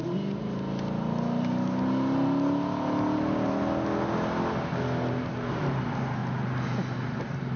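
Dodge Challenger's 5.7-litre Hemi V8 accelerating, heard from inside the cabin: the engine note climbs in pitch for about five seconds, then levels off and cruises.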